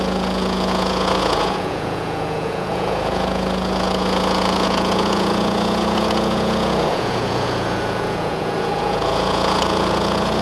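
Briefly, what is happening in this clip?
Car engine heard from inside the cabin, its note climbing in pitch as the car accelerates and dropping back sharply, several times over, with steady road noise underneath.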